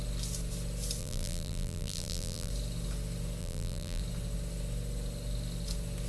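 Steady low hum of unchanging tones, with a couple of faint, brief rustles about one and a half seconds in and near the end.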